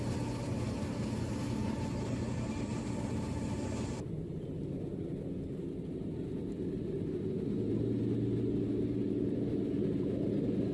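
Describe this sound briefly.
Fendt Vario 930 tractor's diesel engine running steadily while pulling a slurry tanker and injector.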